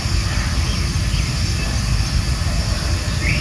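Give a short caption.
Outdoor rural ambience: a steady high drone of insects over a low rumbling noise.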